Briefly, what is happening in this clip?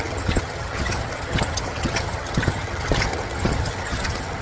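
Footsteps of a person walking along a dirt and leaf-strewn forest trail: an even run of steps over a low steady rumble on the microphone.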